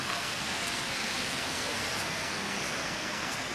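Steady, even hiss of outdoor background noise, with faint voices murmuring.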